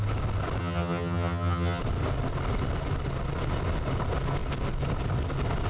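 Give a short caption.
Steady loud driving noise in the open cockpit of a Birkin Seven sports car on a mountain road: a continuous rumble with a low drone that shifts slightly in pitch.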